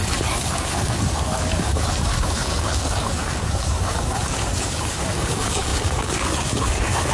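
A pack of hunting dogs and people scrambling up a rocky, brushy slope: paws and feet clicking and scraping on loose stones, with brush rustling. The clicks are scattered and grow more frequent near the end.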